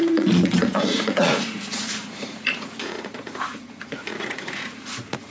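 An acoustic guitar's last notes ring on and die away about half a second in. Then come scattered soft clicks and knocks of handling noise close to the microphone in a small room.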